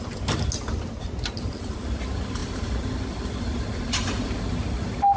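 Steady low mechanical rumble, most likely an indoor range lane's motorized target carrier running as it is worked from the booth control, with a few light clicks. Near the end come two short, loud beeps.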